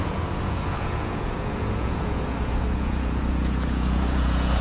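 A motor vehicle's engine running steadily, heard as a low hum over road noise. The hum grows slightly stronger about halfway through.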